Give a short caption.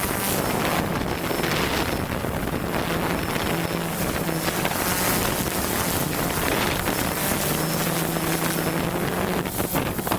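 DJI Phantom 2 quadcopter's motors and propellers buzzing loudly, heard from the camera mounted on the drone, with wind noise on the microphone.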